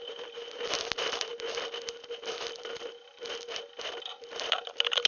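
Rain and gusting wind striking the camera in a thunderstorm: a fluctuating rushing hiss with many irregular crackling clicks from drops hitting the camera. A faint steady whine runs underneath.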